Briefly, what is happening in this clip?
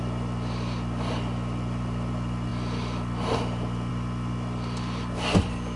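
Hot-air rework station's heat gun blowing: its fan runs as a steady low hum. A few faint short noises come over it.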